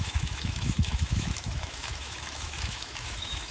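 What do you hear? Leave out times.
A thin stream of water pouring and splashing into a bowl while hands rinse and stir leaves in it, with irregular splashes throughout.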